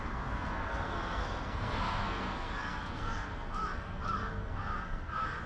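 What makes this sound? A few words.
street traffic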